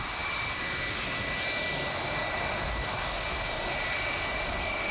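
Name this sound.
jet airliner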